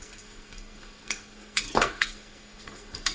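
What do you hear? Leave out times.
Scattered clicks and light metallic clinks of wire cutters and small meter parts being handled while a circuit board is freed from an old clamp meter's case.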